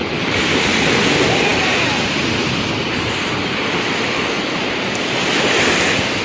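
Ocean surf breaking and washing up the beach, a steady rushing that swells twice, about half a second in and again near the end.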